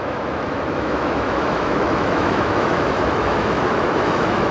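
A passing train: a loud, steady rushing noise that grows slightly louder.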